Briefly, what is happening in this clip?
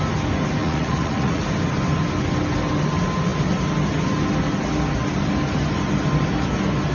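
Polypropylene melt-blown filter cartridge production line running: a steady machine drone and hiss with a thin, even whine above it.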